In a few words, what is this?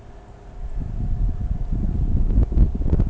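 wind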